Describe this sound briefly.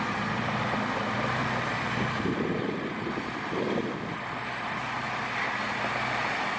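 Loaded Hyundai dump truck's diesel engine running steadily as it drives along a muddy dirt track.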